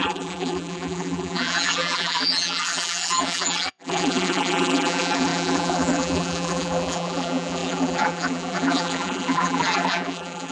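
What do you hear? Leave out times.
Hyundai 210 excavator's diesel engine running at a steady hum.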